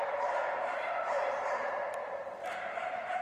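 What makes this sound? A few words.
dog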